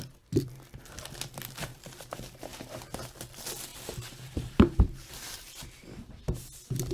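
Plastic shrink-wrap being torn and crinkled off a cardboard trading-card box, an irregular crackling, with a few knocks as the box is handled; the loudest is a sharp thump about five seconds in.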